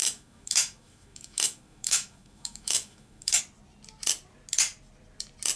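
Kizer Drop Bear folding knife being opened and closed over and over, its crossbar-type clutch lock giving a sharp, tactile click each time. There are about nine crisp clicks, mostly in pairs about half a second apart.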